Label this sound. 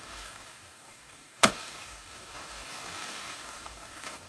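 chopping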